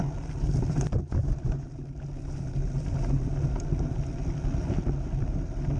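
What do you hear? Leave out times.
Mountain bike rolling fast over a dirt and gravel trail: a steady rumble of the knobby tyres on the ground, broken by sharp rattles and knocks as the bike hits bumps.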